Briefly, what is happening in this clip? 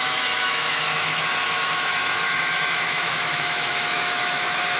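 Angle grinder cutting into a steel plate. A steady, loud whine whose tones shift a few times as the disc bites into the metal.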